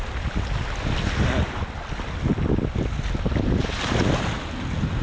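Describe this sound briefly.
Wind buffeting the microphone in irregular gusts, over small waves washing in shallow sea water.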